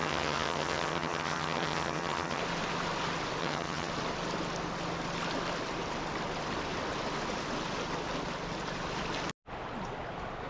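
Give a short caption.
Water of a large rocky stream rushing steadily over rocks.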